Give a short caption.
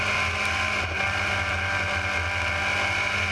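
Mini stock race car's four-cylinder engine heard from inside the car at racing speed.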